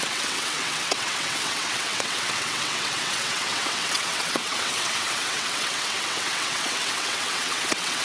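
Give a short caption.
Steady rain falling in forest trees, an even hiss dotted with scattered sharp ticks of single drops landing close by.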